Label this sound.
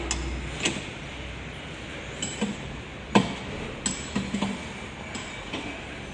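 clicks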